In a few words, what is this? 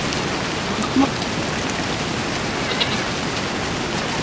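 goat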